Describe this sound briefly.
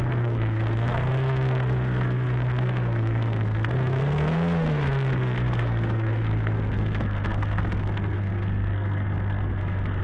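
ATV engine running under way at a steady pace.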